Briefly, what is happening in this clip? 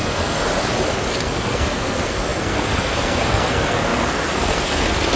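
Gulf of Mexico surf: small waves breaking and foam washing around close to the microphone, a steady hiss of moving water.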